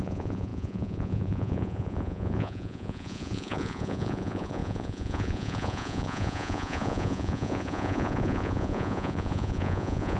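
Motorcycle engine running steadily while riding along a dirt track, mixed with rushing wind and road noise.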